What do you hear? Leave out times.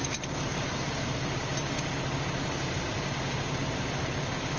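Fire engine's engine running steadily, a continuous low drone under an even rush of noise.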